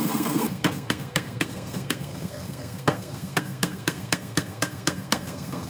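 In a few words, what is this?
forging hammer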